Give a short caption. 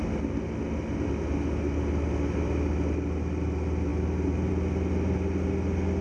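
Triumph Tiger Explorer XRx motorcycle's three-cylinder engine running steadily under way.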